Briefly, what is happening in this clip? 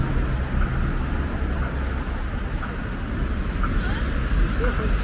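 City street traffic: cars driving past on a wet, slushy avenue, a steady low roadway rumble with tyre hiss.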